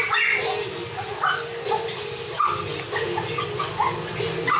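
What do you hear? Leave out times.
Pomeranian barking and yipping in short sharp calls.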